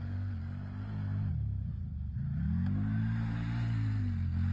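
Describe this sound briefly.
CFMOTO side-by-side's engine revving hard, its pitch climbing and falling back again and again as the throttle is worked, with a hiss of noise above it.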